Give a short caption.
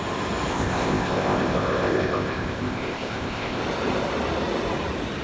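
A long freight train of tank wagons hauled by an electric locomotive rolls past, with the steady rumble and clatter of wheels on rail joints.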